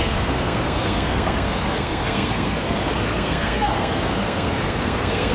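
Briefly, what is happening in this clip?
Steady high-pitched insect chorus trilling without a break.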